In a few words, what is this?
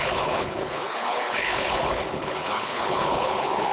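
power tool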